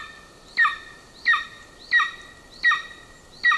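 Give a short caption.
Golden eagle calling.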